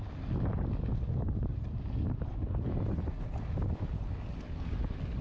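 Wind buffeting an action camera's microphone during a mountain bike ride, a heavy low rumble, with the bike rattling and knocking over rough ground in frequent short clicks.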